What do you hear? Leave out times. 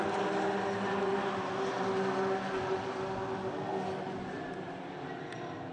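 A pack of Peugeot 208 race cars driving past on the circuit, several engines at once.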